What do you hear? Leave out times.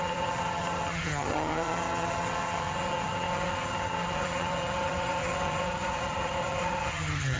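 A Kubota DB263 brush cutter's 26cc two-stroke engine runs after a few knocks as the machine is set down.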